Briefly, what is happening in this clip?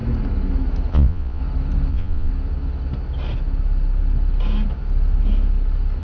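Jeep Wrangler Rubicon engine running on a slow rock descent.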